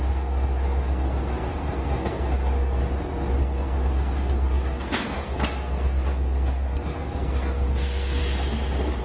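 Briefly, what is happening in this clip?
Long Island Rail Road train of EMD DE30AC diesel-electric locomotives and Kawasaki C3 bilevel coaches rolling slowly past, with a steady deep rumble throughout.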